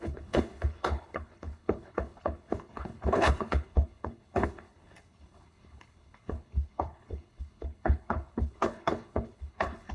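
A wooden stick tamping loose coconut-coir substrate down inside a clear acrylic tarantula enclosure, packing it firm. It makes a run of dull thuds with sharp clicks, about three a second, pausing briefly about halfway through before starting again.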